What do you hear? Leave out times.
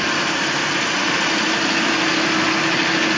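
Claas Arion 640 tractor running at steady revs while it drives a Keenan mixer wagon that is unloading silage from its side chute.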